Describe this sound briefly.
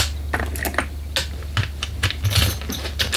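Irregular sharp clicks of .38 Special cartridges being pushed one after another through the loading gate into the Henry X lever-action rifle's magazine tube, about ten clicks in all.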